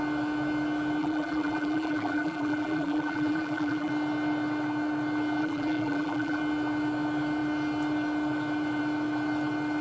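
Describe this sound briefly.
Electric foot spa running: a steady motor hum over water bubbling in the tub, with no change throughout.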